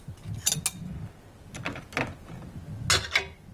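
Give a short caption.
Dishes and dishwasher racks clinking and knocking in scattered sharp strokes.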